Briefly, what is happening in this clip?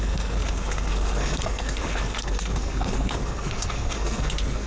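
In-cab sound of a Mitsubishi Shogun crawling along a rough, rutted track: a steady low rumble of engine and tyres, with frequent clicks, knocks and rattles as the vehicle jolts over the ruts.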